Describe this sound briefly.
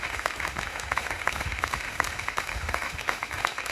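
A small audience applauding, with a steady patter of hand claps in which single claps stand out.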